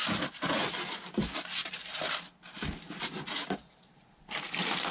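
Cardboard box packing being handled: intermittent rustling, scraping and tearing of cardboard and plastic wrap, with a short pause about four seconds in before the rustling picks up again.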